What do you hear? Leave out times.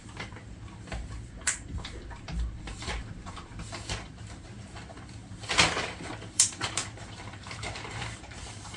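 Jindo mix dog chewing dry treats: irregular sharp crunches and clicks, coming in clusters.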